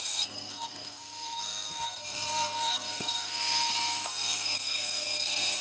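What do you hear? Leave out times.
Bowl gouge cutting the inside of a spinning madrone-and-epoxy-resin bowl on a wood lathe: a continuous scraping hiss, with steady high tones, that breaks off briefly several times as the tool is lifted from the work.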